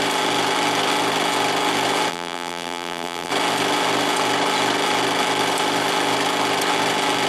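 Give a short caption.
16mm film projector running steadily: a rapid, even mechanical clatter of the film drive over the steady hum of its motor.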